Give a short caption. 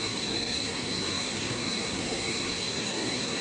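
Steady running noise of a PVC braided hose extrusion line, with a constant high-pitched whine throughout.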